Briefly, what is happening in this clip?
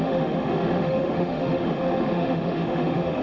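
Metal spoon clinking and scraping as iron powder is packed into a steel container full of cut cable ends.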